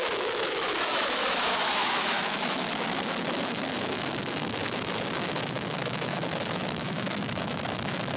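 Lockheed SR-71 Blackbird's two jet engines at takeoff power, a loud, steady rushing noise as the aircraft rolls down the runway and climbs out. The sound turns deeper and duller in the second half as the aircraft draws away.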